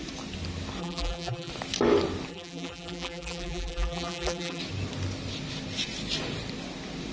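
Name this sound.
knock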